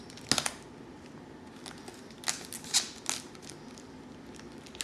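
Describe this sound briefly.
Plastic shrink wrap on a sealed VHS case crackling and tearing as fingers pick at it and peel it off: irregular crinkles, with a few sharp, louder crackles scattered through.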